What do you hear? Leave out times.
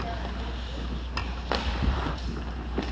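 Ice hockey play at an indoor rink: skates scraping and carving on the ice, with repeated sharp clacks of sticks and puck.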